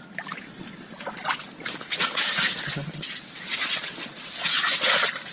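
Channel catfish being hauled up through a hole in the ice, water splashing and sloshing as it thrashes, with water trickling off it. The loudest splashing comes about one and a half seconds in and again about four and a half seconds in.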